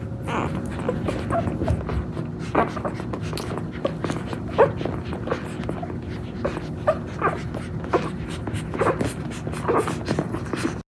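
Newborn retriever puppies nursing on their mother, making many short, faint squeaks and whimpers scattered irregularly. The sound cuts out about a second before the end.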